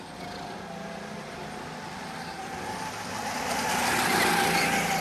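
Go-kart motors running on a track, with a steady hum that grows louder as two karts pass close by, peaking about four and a half seconds in.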